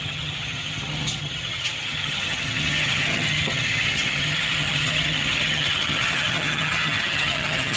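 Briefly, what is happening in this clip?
Off-road racing jeep's engine revving hard, its pitch rising and falling again and again as it is driven through the course.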